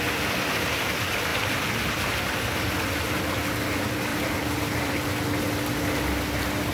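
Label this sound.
fountain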